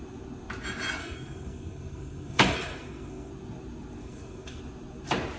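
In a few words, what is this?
knock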